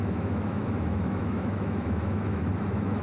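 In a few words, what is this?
machine rumble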